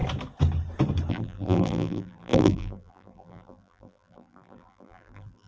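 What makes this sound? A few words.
handling noise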